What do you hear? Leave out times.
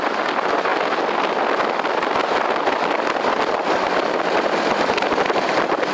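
Motorcycle ridden at road speed on a wet road: a steady, loud rush of wind and tyre noise with no clear engine note standing out.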